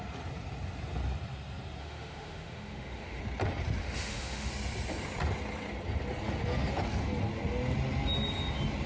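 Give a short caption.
Bucher rear-loader garbage truck running at the kerb while wheelie bins are handled and its hydraulic lifter tips a bin, with scattered clunks and bangs.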